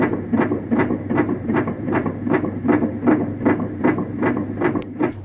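Fetal heartbeat played through an ultrasound scanner's Doppler speaker: a fast, even pulse of about 158 beats a minute. It stops about half a second before the end.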